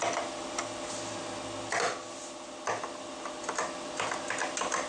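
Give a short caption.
Typing on a Macintosh Plus keyboard (model M0110A, with numeric keypad): quick runs of clicking keystrokes broken by short pauses, with a few louder single key strikes. A steady low hum runs underneath.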